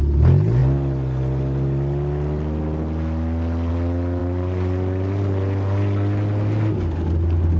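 Automatic Honda's engine under way: its pitch jumps up about half a second in, climbs smoothly and steadily as it accelerates, then drops back about a second before the end.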